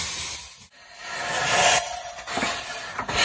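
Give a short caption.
Steam hissing steadily from a steam locomotive.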